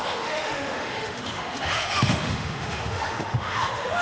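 Indoor volleyball rally: the ball is struck with a dull thud about two seconds in and again near the end, and players' court shoes squeak on the hall floor. Voices and crowd noise run underneath.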